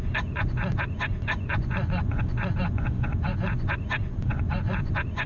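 People laughing inside the car, a quick run of breathy ha-ha pulses, over the steady low sound of the Lamborghini Gallardo's V10 engine in the cabin.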